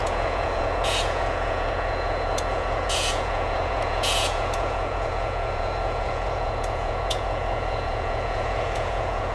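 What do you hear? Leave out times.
Diesel freight train running: a steady low engine drone.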